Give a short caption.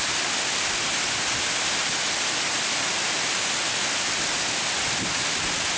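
Water rushing over a stepped weir: a steady, even hiss that carries most of its energy in the high end.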